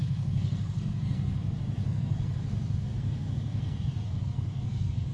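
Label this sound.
diesel locomotive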